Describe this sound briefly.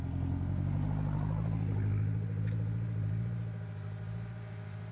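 Off-road 4x4 vehicle's engine running steadily on a mountain track.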